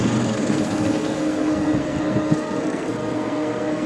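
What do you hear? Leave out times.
Alexander Dennis Enviro400 hybrid double-decker bus standing at a stop, running with a steady mechanical hum and fan noise carrying two steady whining tones.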